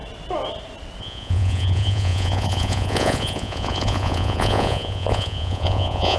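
Outdoor trail ambience: a few sharp knocks and rustles, a faint repeated high chirping, and a steady low hum that starts suddenly about one and a half seconds in.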